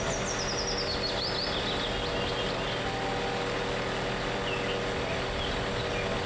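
Truck-mounted aerial work platform running with a steady hum as its telescopic boom extends, with small birds chirping. It cuts off suddenly near the end.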